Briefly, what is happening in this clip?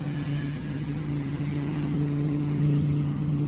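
A motor vehicle engine running.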